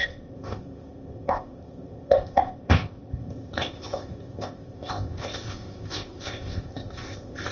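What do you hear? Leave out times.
Spoon stirring and scraping dry baking mix and water in a glass bowl.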